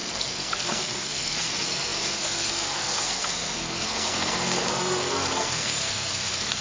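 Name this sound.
frying food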